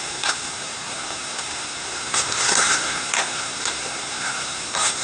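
Cardstock gift card holder being handled and pressed after folding: a handful of faint, crisp paper clicks and taps, most of them between about two and four seconds in.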